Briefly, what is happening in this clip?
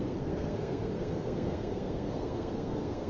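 Ocean waves breaking, a steady wash of surf noise, with wind buffeting the microphone.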